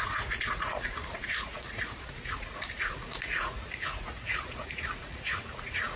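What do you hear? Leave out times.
Pomeranian biting and chewing a crispy green-onion pancake dog treat, a fast, irregular run of small crunches.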